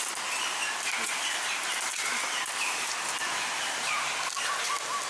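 Birds chirping, with a quick run of repeated short notes in the last second or so, over a steady outdoor background. Scattered sharp clicks come through it.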